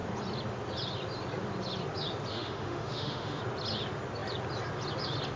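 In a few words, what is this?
chirping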